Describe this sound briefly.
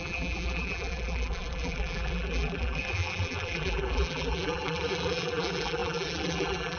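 Road traffic on a hill climb: vehicle engines running as minibuses and trucks pass.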